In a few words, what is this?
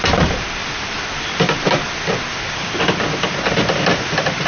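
wood knocks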